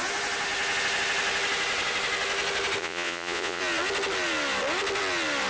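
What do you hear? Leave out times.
Motorcycle engine idling.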